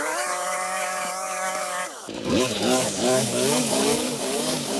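String trimmer running at a steady pitch; about two seconds in its pitch drops, then rises and falls over and over.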